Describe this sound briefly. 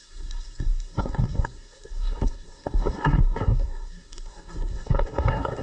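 Underwater camera housing picking up water moving and knocking against it, in irregular bumps and low rumbles.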